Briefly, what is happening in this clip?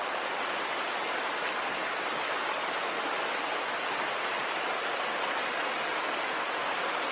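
Shallow mountain river running over rocks in small rapids: a steady, even rush of water.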